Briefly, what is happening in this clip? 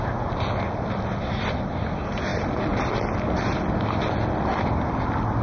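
Footsteps on a grass lawn, with steady rustling noise from a handheld camera being carried while walking.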